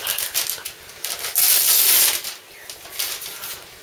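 Wrapping paper crackling and tearing as a present is unwrapped, in a run of short rustles with a longer rip about one and a half seconds in and a sharp crackle near the end.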